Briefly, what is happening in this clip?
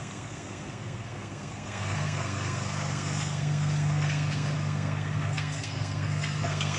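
Soil crusher and its feed belt conveyors running.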